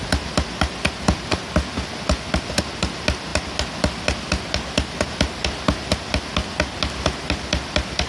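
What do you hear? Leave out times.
A Tosa double-bevel nata (Japanese hatchet-machete) chopping into a green branch resting on a wooden block.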